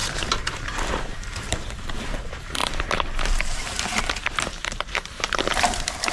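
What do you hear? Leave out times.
Footsteps in sand and dry coastal scrub, with brush rustling: irregular crackles and crunches over a low, steady rumble.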